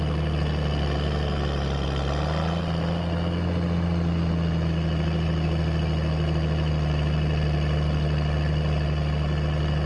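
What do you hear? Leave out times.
Fendt Vario 920 tractor's straight-piped diesel engine running steadily under way.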